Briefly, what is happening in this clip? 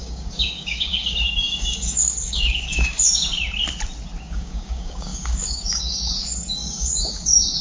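Birds singing, with many short high chirps and trills, over a low rumble.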